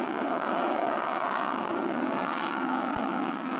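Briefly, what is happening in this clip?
Twin RD-33 turbofan engines of a MiG-29 Fulcrum running at high power with both afterburners lit, a loud, steady jet noise.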